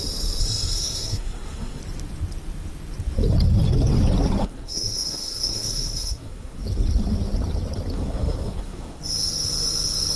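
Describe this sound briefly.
Scuba diver breathing through a regulator underwater.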